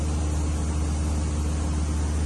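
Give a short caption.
Cessna 152's four-cylinder Lycoming piston engine and propeller running steadily, heard inside the cockpit as a loud, even drone.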